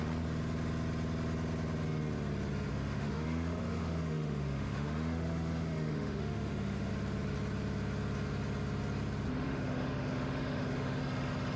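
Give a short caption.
1960 John Deere 1010's four-cylinder pre-combustion diesel engine running steadily.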